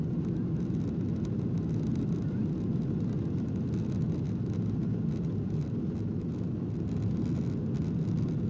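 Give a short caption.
Steady low rumble inside a Boeing 737 cabin as the jet rolls along the ground, engine and rolling noise blended into an even drone with no rise or change.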